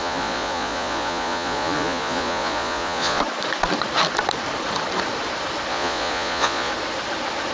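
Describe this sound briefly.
Motorcycle engine running steadily with a buzzing hum, under the hiss of rain.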